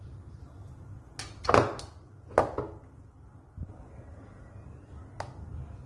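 Several sharp clacks and taps of kitchenware, a cluster about one to two and a half seconds in and one more near the end, as a bowl of besan batter and a plate of stuffed green chillies are handled.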